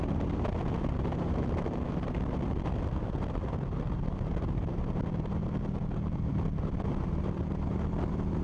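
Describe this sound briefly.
Harley-Davidson V-twin motorcycle engine running steadily at highway cruising speed, with wind rushing past. The engine note shifts in pitch a few times as the throttle changes.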